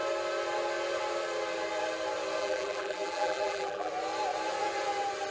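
Whistles of several geared steam locomotives (Shays and a Climax) blowing together in a long, steady chord. About three and a half seconds in, one whistle wavers and then slowly sinks in pitch.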